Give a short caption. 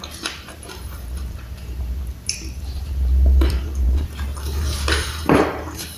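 A person eating with a spoon off a banana leaf: chewing, with sharp clicks and scrapes as the metal spoon scoops rice and raw leunca berries.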